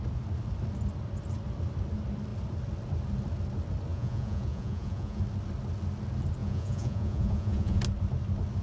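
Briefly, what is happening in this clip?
Car interior road noise while driving on a wet road: a steady low rumble of engine and tyres, with a couple of brief clicks.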